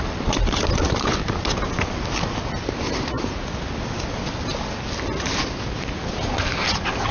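Light, scattered crunches and rustles of a person moving on a gravel shore. They are busiest in the first couple of seconds, thin out, and pick up again near the end.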